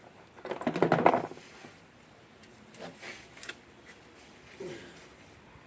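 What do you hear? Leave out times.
Metal hand tools being handled: a few single clicks.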